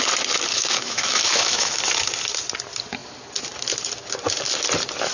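Clear plastic card sleeves crinkling as the cards inside are handled and laid down: an irregular run of short crackles and rustles.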